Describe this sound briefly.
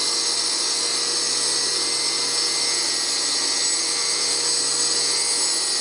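Electric angle grinder fitted with a toothed cutting disc running steadily with a high whine as it mills a spiral groove into a slowly turning wooden blank on a lathe.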